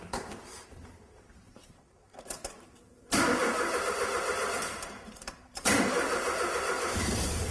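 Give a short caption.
Morgan sports car engine being started.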